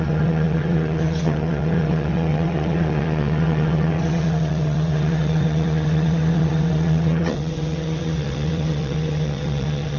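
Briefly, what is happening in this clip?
Tow truck engine running steadily, powering the wrecker's hydraulic winch.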